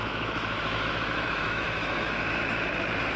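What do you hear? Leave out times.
Diesel engine of a Russian 510 tractor running steadily under load while it drives a rotavator tilling the soil.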